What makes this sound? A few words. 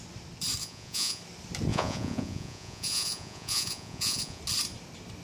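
ratchet wrench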